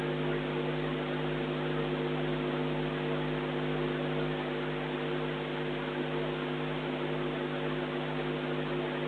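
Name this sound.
electrical hum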